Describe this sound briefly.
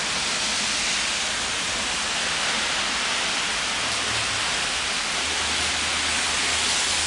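Steady loud hiss of rain, with a faint low hum underneath at times.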